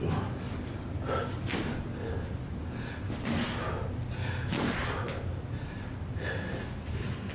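A man breathing hard through a set of push-ups, with a few short, forceful exhales, the loudest about three and a half seconds in.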